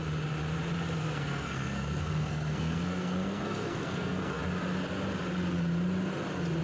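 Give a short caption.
Land Rover four-by-four's engine revving up and down as it crawls over rough off-road ground.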